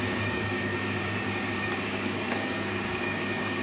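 Hitachi R-V350PZ refrigerator's inverter compressor running with a steady low hum and a faint steady high whine, just started up while the sealed system is being recharged with R600a refrigerant.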